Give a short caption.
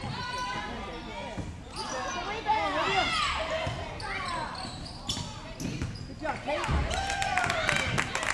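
Basketball dribbled on a hardwood gym floor during a game, with players and spectators calling out.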